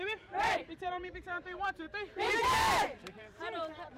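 Girls' rugby team shouting together in a huddle: several voices calling out over one another, then one loud group shout about two and a half seconds in, the team cheer that breaks the huddle.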